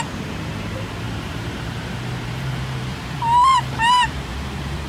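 Baby long-tailed macaque crying with short, high, arched calls that rise and fall in pitch: one at the very start, then two louder ones in quick succession about three and a half seconds in. These are its distress cries when left without its mother.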